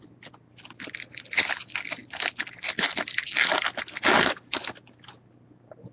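Wrapper of a Bowman baseball card pack crinkling and tearing as it is ripped open by hand, a run of crackles with the two loudest rips in the second half.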